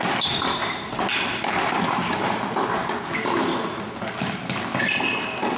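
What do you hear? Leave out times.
Tennis rally on an indoor hard court: racket strikes on the ball and ball bounces heard as sharp, irregular knocks that echo in the hall.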